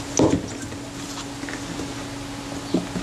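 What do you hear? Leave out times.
Handling noises as a small brass lens focusing part is picked up from the workbench.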